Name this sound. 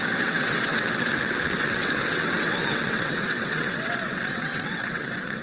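audience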